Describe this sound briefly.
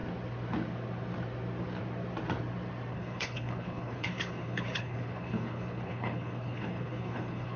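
Metal spatula scraping and tapping on the steel freezing plate of a rolled-ice-cream machine as the ice cream is spread thin, over the machine's steady low hum.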